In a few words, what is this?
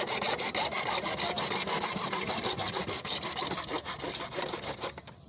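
hacksaw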